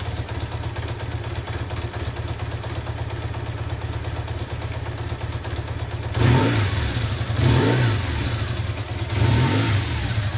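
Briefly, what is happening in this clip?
BMW R1100S air/oil-cooled boxer twin idling steadily, with short throttle blips that rise and fall back to idle.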